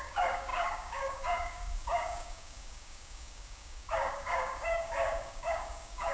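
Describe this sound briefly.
Beagles baying in a long string of short, repeated cries as they run a rabbit's scent trail.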